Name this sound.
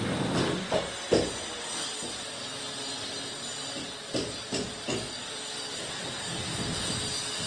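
power tool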